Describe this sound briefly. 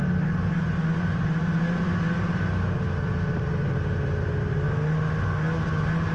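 2000 Ski-Doo Summit 800's two-stroke twin engine running under throttle on the trail, its pitch easing and rising with the throttle.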